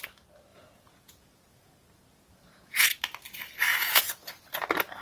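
Plastic packaging being handled and pulled open inside a mouse box: a quiet stretch, then a run of short scratchy rustles from about two and a half seconds in.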